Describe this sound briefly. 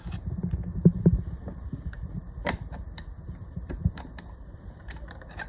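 Scattered small clicks and taps from hands working on the exposed feed dog and feed dog holder of a New-Tech GC-V5 industrial sewing machine.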